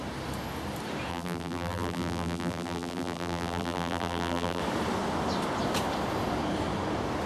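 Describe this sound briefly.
Background motor-vehicle traffic.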